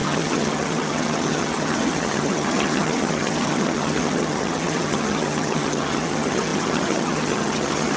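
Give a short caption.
Water rushing steadily over a concrete lake spillway and churning in the pool below.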